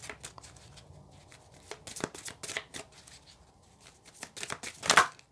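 A deck of oracle cards shuffled by hand, the cards slipping and clicking against each other in quick, light strokes, with one louder slap of the cards a little after five seconds in.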